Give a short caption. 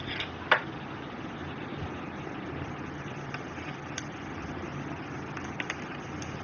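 Scattered light clicks and taps of a thin metal spatula and a lipstick tube knocking against each other and a glass dish as lipstick is scraped out, over a steady hiss.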